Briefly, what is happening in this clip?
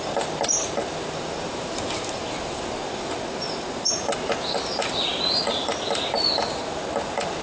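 Blue tit pecking at the wood of a nest box: bouts of rapid, sharp taps, four runs of them, with high bird chirps and twitters over them.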